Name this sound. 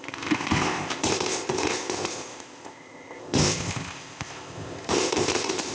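fireworks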